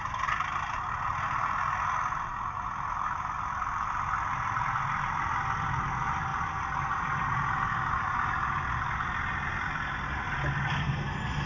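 Bachmann OO gauge Class 37 locomotive's DCC sound decoder, fitted with two standard speakers, playing a Class 37 diesel engine sound that runs steadily as the model loco moves. A faint high whine falls in pitch near the end.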